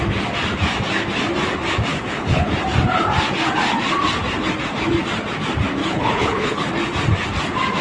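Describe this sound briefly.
Hand scrubbing of a sofa's fabric upholstery through cleaning foam.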